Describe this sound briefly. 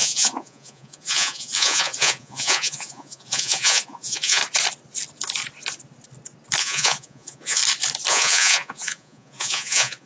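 Handmade journal pages of coffee-dyed and blue paper being turned and handled: a run of short, irregular paper rustles.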